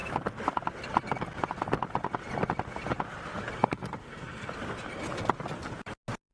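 Open safari vehicle jolting over rough bush ground, its body and fittings rattling and knocking irregularly over a steady engine rumble. The sound cuts out in short gaps near the end.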